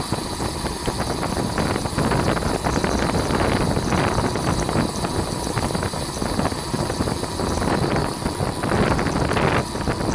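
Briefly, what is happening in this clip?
Wind rushing over the microphone of a camera riding on a racing bicycle.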